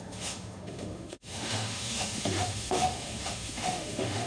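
Wooden spatula stirring ginger paste and sugar in a frying pan, scraping the pan bottom in uneven strokes, with a light sizzle as the mixture cooks over low heat. There is a brief dropout about one and a half seconds in.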